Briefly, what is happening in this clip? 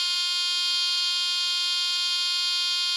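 Mercedes W126 warning buzzer unit sounding one steady buzzing tone.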